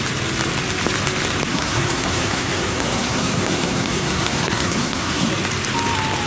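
Steady rain falling, with single drops ticking sharply on nearby surfaces; the sharpest hit comes about four and a half seconds in.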